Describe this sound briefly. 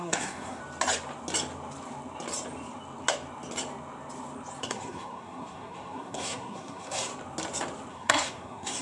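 Metal spoon scraping and clinking against a large metal kadai as whole fried brinjals are stirred into an onion-tomato base.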